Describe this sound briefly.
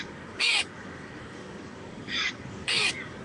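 A hooded crow cawing.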